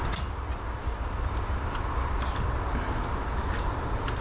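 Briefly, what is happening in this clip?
Small scattered metal and plastic clicks and ticks from the parts of an opened in-dash 6-disc CD changer mechanism being handled, as the disc platters are pushed back into place, over a steady low hum.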